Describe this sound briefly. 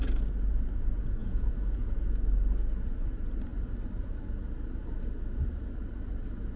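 Car driving on an unpaved dirt road, heard from inside the cabin: a loud, steady low rumble from the tyres and running gear.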